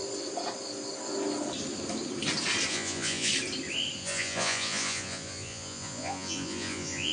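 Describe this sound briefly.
Water running and splashing into steel basins as vegetables are washed, with occasional clatter of the metal bowls.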